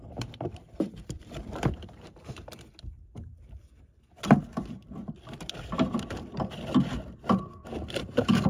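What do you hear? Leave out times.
Irregular clicks, knocks and rubbing of hand work: a clutch master cylinder being worked into place against the firewall among wiring harnesses.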